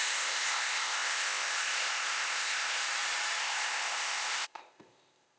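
Table saw with a dado stack running and cutting a groove in an MDF panel: a steady noise with a faint wavering whine, which cuts off suddenly about four and a half seconds in. A couple of faint taps follow as the miter channel is fitted into the groove.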